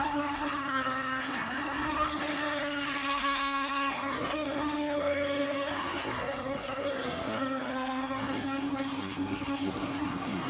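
Radio-controlled racing monohull boats' small two-stroke engines running flat out around the course: a steady, high-pitched buzz with small dips and rises in pitch as the boats turn.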